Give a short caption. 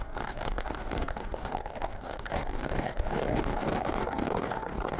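Fingertips rubbing and scratching directly on a microphone's body, a dense crackling rustle full of fine clicks, the close-up ASMR imitation of hair washing.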